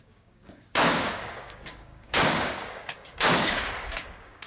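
A rifle firing four single shots, roughly a second apart. Each shot has a long echoing tail.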